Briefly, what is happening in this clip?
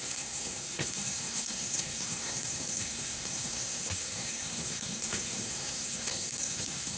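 Hand tools striking bamboo during construction work.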